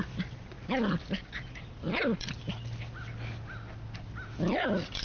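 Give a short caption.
Golden retriever puppy barking.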